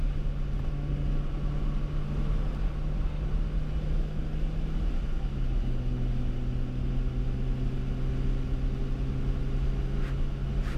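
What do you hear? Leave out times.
BMW E30 318i's four-cylinder engine with a sports exhaust running steadily at cruise, heard from inside the cabin over a constant low road rumble.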